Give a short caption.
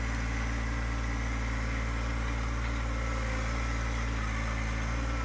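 A John Deere sub-compact tractor's diesel engine running steadily while it works, carrying a log on its front-loader pallet forks.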